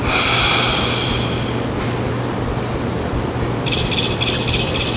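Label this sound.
ambience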